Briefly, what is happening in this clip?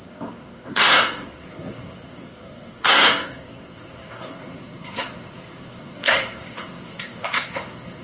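Hatsan Carnivore .30 caliber spring-piston break-barrel air rifle.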